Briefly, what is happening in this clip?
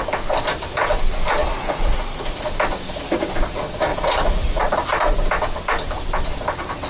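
Light metal clicks and scrapes at irregular intervals as a screw is turned by hand into a hidden door hinge's threaded backing plate.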